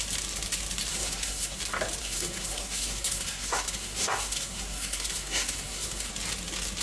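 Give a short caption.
Fried rice frying in a nonstick wok over a gas flame: a steady sizzle with a few sharp pops and crackles.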